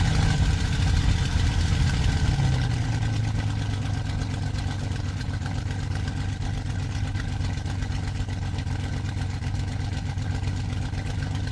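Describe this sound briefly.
Daimler-Benz DB605 inverted V12 aero engine of a Messerschmitt Bf109G-2, heard from the cockpit during the magneto check at about 1800 rpm.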